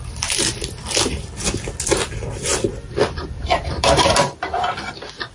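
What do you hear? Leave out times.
Close-up crunching and chewing of a mouthful of raw leafy greens wrapped around mutton.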